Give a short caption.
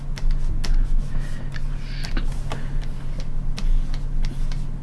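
Irregular light clicks and taps of a drawing stylus tip on a tablet screen as lines are inked, over a steady low hum.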